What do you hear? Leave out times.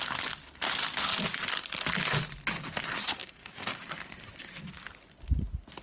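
The paper cover sheet and transparent protective film of a rolled diamond-painting canvas crinkling and rustling as it is unrolled and the cover sheet is smoothed and lifted off.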